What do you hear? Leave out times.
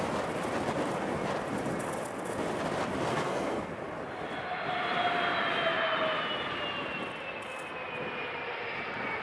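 Twin jet engines of a Boeing 757 airliner running on the runway, a loud steady rush with gusting wind on the microphone.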